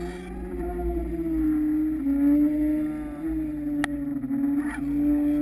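A trolling boat's motor heard underwater: a steady, slightly wavering hum with a low rumble beneath. A single sharp click about four seconds in.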